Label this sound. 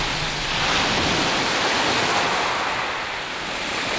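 sea waves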